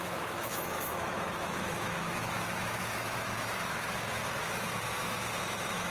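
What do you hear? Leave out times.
Kubota M6040SU tractor's diesel engine running steadily under load while it drives a rotary tiller churning through dry soil.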